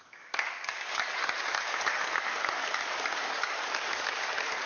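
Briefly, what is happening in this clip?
Audience applause.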